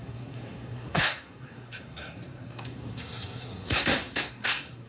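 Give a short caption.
Hard, sharp smashing impacts as a ceiling fan is broken apart.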